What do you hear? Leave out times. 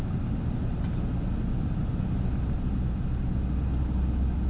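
Steady low rumble of a running vehicle engine.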